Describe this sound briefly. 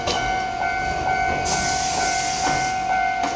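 Japanese level-crossing warning bell ringing steadily in quick regular pulses while an Iyotetsu Takahama Line electric train rolls across, its wheels clattering on the rails.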